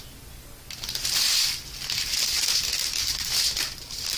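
Small clear plastic bags of diamond-painting drills crinkling as they are handled and turned over. Quiet at first, then a run of short, irregular crinkles from about a second in.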